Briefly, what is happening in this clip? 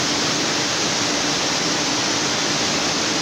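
Indoor pool hall ambience: a steady, even rush of running water, with a low steady hum underneath.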